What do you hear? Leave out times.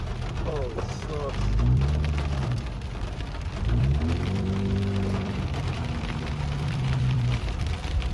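Heavy rain and hail pelting a moving car, heard from inside the cabin as a steady drumming hiss over the low rumble of the car driving.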